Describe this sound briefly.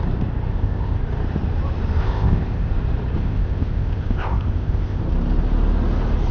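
Honda SH150i scooter's single-cylinder four-stroke engine running under way through city traffic.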